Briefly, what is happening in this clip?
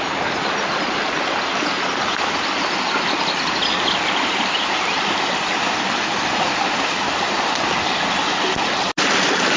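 Water of a small spring-fed stream running steadily, with birds chirping faintly now and then.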